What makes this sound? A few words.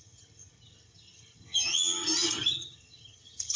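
bird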